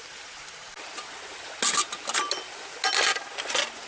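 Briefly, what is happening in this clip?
Outdoor ambience with a faint steady hiss. It gives way to camp gear being handled in short, sharp clacks and knocks.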